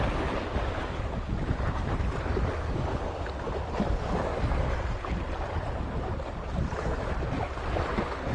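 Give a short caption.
Wind buffeting the microphone, a heavy low rumble, over a steady wash of water.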